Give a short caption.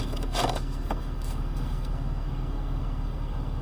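Steady low drone of a 2022 BMW X3 M Competition, which has a 3.0-litre twin-turbo straight-six, heard from inside the cabin.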